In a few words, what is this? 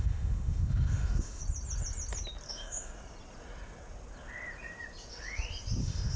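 wind noise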